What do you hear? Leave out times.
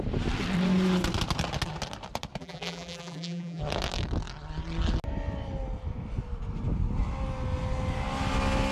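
Rally cars at speed on a gravel stage. First an engine revs hard amid many sharp cracks and pops.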